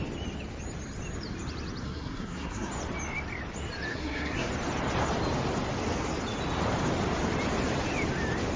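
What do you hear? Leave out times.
Outdoor nature ambience: small birds chirping, with short whistled glides and quick trills, over a steady rushing noise that swells a couple of times.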